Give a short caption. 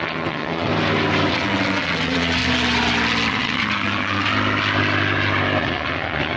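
North American P-51D Mustang's Packard Merlin V-1650 V12 engine running at power in a low flypast.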